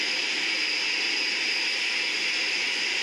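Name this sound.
torch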